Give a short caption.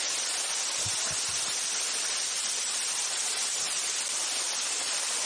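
Steady rush of a small waterfall and stream running over rocks.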